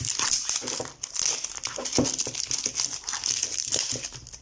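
Plastic wrapping crinkling in irregular crackles as it is pulled open by hand to unseal a box of face masks.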